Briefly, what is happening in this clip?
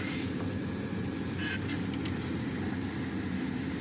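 Sumitomo SH300 hydraulic excavator's diesel engine running steadily while it digs.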